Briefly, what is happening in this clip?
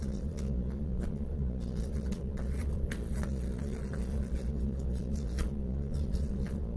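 A stack of thin sticker sheets leafed through one by one by hand: soft paper flicks and rustles, many small clicks spread throughout, over a steady low hum.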